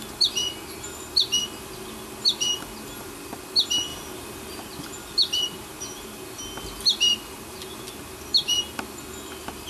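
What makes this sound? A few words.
goldfinch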